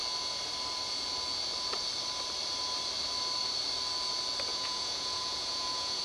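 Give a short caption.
IBM Travelstar DVAA-2810 2.5-inch hard drive spinning with a steady high whine as the PC goes through its BIOS self-test.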